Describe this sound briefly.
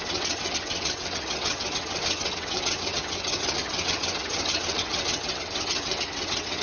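Six-cylinder Buda gasoline engine of a Plymouth JLB industrial locomotive idling steadily, with a fast, even beat.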